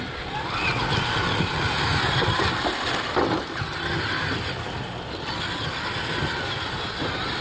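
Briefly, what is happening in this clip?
Radio-controlled monster trucks racing on dirt: motors and drivetrains whining and tyres churning.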